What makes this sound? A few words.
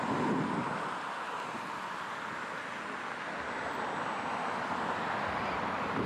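traffic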